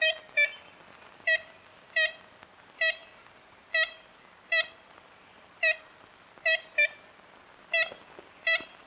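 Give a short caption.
Ivory-billed woodpecker giving its repeated 'kent' calls.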